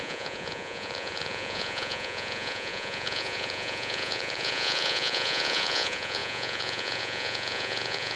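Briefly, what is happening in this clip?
Wind rushing over a motorcycle-mounted camera at road speed, with the steady drone of the Buell 1125R's V-twin engine underneath.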